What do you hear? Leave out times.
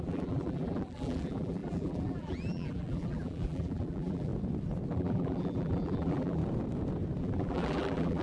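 Wind buffeting the microphone in a loud, steady low rumble, with scattered distant voices calling out across an open rugby pitch.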